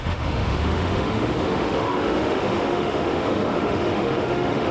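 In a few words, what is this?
truck engine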